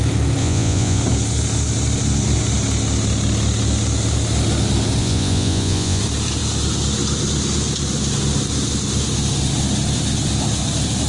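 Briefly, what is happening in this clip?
Power King wheat thresher running steadily as wheat sheaves are fed in: a low engine drone with a fast, even beat under a constant rushing hiss from the threshing drum and blower.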